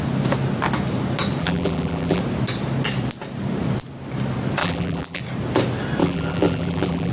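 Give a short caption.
Dry twigs being snapped by hand and laid into a clay stove.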